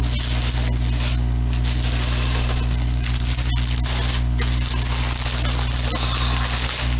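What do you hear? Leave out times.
A plastic mailer bag rustled, crinkled and torn open by hand, in short faint bursts, over a steady low electrical hum.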